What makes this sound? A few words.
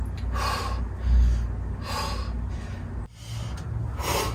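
breathing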